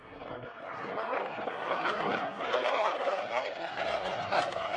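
Jet engine noise of an F/A-18 Hornet's twin engines as it flies past, swelling over the first couple of seconds and then holding as a steady rushing roar.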